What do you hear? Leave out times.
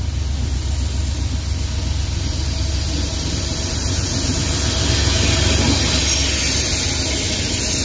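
Norfolk Southern diesel locomotives running light, with no train behind them.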